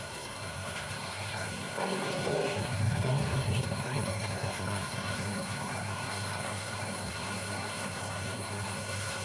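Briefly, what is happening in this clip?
A diamond wire loop saw runs steadily as it cuts through a clear block, with coolant water pouring onto the cut and splashing off the worktable.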